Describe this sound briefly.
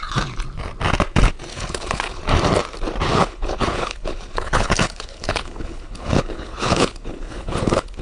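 A chunk of frozen pink ice cake being bitten and chewed: a dense, irregular run of sharp crunches and cracks as the ice breaks between the teeth.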